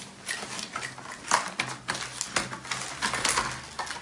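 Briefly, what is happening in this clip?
Plastic toy dollhouse parts and paper being handled: faint rustling and small clicks and taps.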